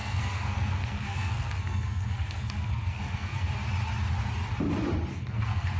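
Toy RC truck (Adventure Force Metal Racer) driving on concrete, its small electric motor and gears whining and swelling and easing as the throttle goes on and off. A brief lower sound comes about four and a half seconds in.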